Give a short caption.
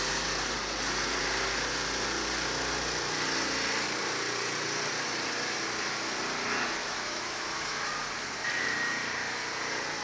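Multi-head stone edge polishing machine running.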